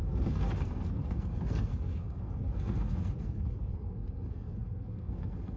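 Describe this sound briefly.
Semi truck driving at speed, heard from inside the cab: a steady low engine and road rumble. Several brief surges of hiss rise and fall through it.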